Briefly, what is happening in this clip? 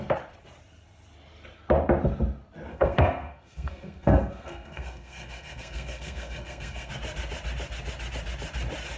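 Sandpaper rubbed by hand over carved wood in long runs of quick back-and-forth scratching strokes, smoothing the carving, with short pauses.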